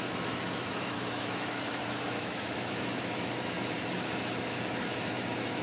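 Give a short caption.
Steady machinery noise of a ship's engine room: a constant running hiss and hum with a few steady low tones.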